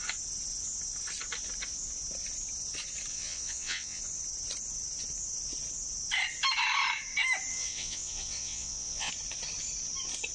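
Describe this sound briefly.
A steady high-pitched insect buzz.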